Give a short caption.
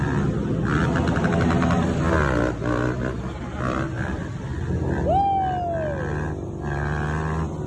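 Small single-cylinder mini bike engines, a Honda Grom among them, revving while riders pull wheelies. The revs rise and fall in repeated sweeps.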